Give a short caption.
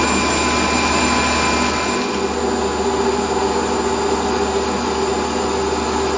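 Metal lathe running while a cutting tool turns a spinning metal workpiece, a steady loud machine sound.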